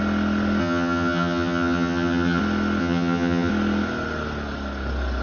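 A-iPower SUA2000i inverter generator's engine running steadily in idle (eco) mode with a space heater connected as a load. It grows louder at the outset, and its note changes and drops lower about three and a half to four and a half seconds in.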